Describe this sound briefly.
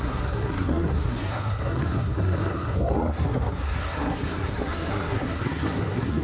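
Motorcycle engine running at a steady cruising speed while riding, with wind rushing over the microphone.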